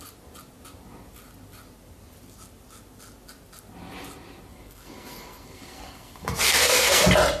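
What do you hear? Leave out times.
Brass double-edge safety razor with a Gillette 7 O'Clock Black blade scraping through lathered stubble on the upper lip, in many faint short strokes.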